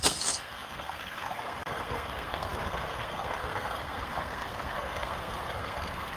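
A single footstep crunches in dry leaves at the very start, then a shallow creek trickles faintly and steadily.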